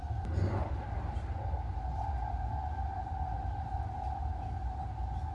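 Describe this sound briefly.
Interior running noise of the Saphir Odoriko, a JR East E261 series electric express train, in motion.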